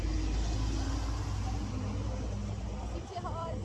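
Motorcycle riding off, its engine running under a heavy, steady rumble of wind buffeting the phone's microphone.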